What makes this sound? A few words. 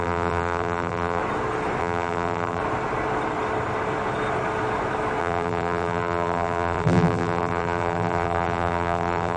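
lathe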